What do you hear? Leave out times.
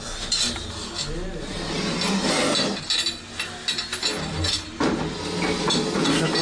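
Indian spectacled cobra hissing in repeated bursts as it rears with its hood spread, a defensive threat. Knocks and clinks come in among the hisses as things beside it are handled.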